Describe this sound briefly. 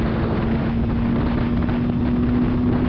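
MV Agusta Dragster RR's 800 cc three-cylinder engine running at a steady cruising speed, its note holding nearly constant. Heavy wind rushes over the microphone.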